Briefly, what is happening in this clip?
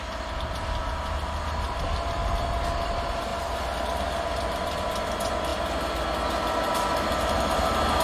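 Class 67 diesel-electric locomotive hauling passenger coaches over curved pointwork.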